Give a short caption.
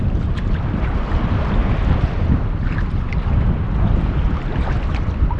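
Wind rumbling on the microphone over choppy water splashing around a sea kayak being paddled with a wooden paddle.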